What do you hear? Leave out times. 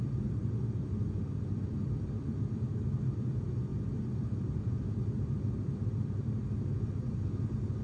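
ATR 42 turboprop's engines and propellers heard from inside the passenger cabin: a deep, steady drone that holds unchanged throughout.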